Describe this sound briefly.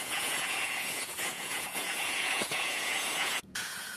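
Compressed-air blow gun blowing off a cast-iron cylinder head: a string of short hissing blasts.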